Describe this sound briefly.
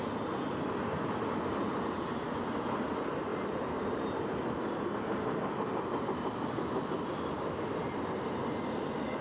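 Autorack freight cars rolling past close by, a loud, steady rumble and rattle of steel wheels on the rails.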